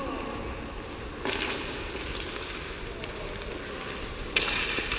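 Hockey skate blades scraping and cutting across ice, with a steady rumble of wind on the microphone; two louder hissing scrapes come about one and a half seconds in and near the end.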